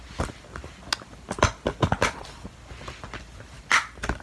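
Plastic Blu-ray case being handled and closed: a scattering of sharp clicks and taps, the loudest near the end.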